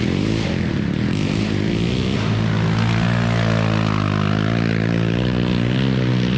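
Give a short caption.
Racing quad (ATV) engines revving, their pitch rising and falling again and again as the riders accelerate and back off.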